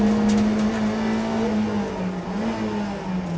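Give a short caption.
Mazda Roadster (MX-5) race car's four-cylinder engine on its stock exhaust, pulling hard under full throttle.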